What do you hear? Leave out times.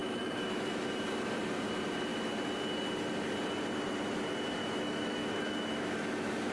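Krone Big X V12 forage harvester's 750 hp Mercedes V12 engine running under full load while it chops corn and blows the silage into a truck. A loud, steady drone with a high, even whine over it.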